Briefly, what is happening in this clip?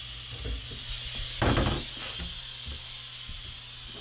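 Instant Pot pressure cooker hissing steadily as steam rushes out of its release valve in a quick pressure release after the pot reached pressure. A few knocks and clatters sound over the hiss.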